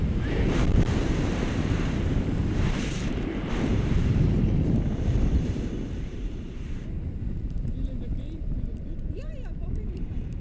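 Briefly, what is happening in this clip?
Airflow buffeting the microphone of a camera carried in flight under a tandem paraglider: a loud, steady low rumble of wind.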